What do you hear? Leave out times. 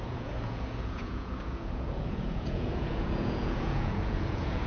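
City street traffic: a steady hum of engines and tyres.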